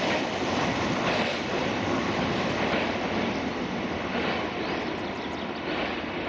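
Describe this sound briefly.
Approaching diesel multiple unit passenger train sounding its horn.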